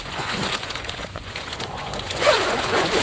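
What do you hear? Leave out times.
Sleeping bag and bivy fabric rustling and crinkling as a person shifts and sits up in them.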